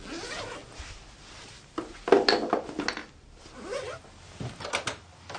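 A zipper on a backpack or jacket pulled in several short strokes, with fabric rustling.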